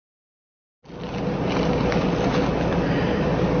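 Dead silence for about a second, then steady indoor room tone: an even background hiss with a faint steady hum.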